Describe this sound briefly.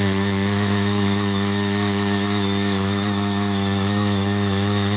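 Small engine of a CY80 mini power tiller running steadily under load while its six rotary tines churn through the soil.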